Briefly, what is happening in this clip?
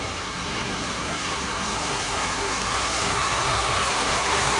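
A BB22200 electric locomotive with coaches passes at speed. Tones falling in pitch are heard as it goes by, matching a horn.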